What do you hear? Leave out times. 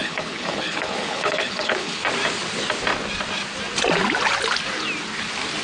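Irregular light clicks and taps of fishing tackle being handled at the bankside, from the landing net and the net in front of the angler.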